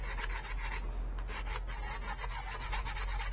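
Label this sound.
sandpaper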